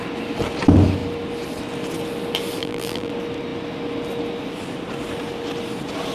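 A single sharp wooden thump about a second in, as the shelf board is set down flat on the cardboard boxes, followed by a few faint scuffs of a rag wiping it over a steady faint hum.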